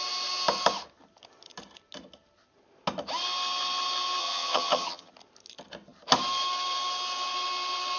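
Bosch cordless screwdriver driving screws in three runs of about two seconds each: a steady motor whine that stops with a click, with short pauses between runs.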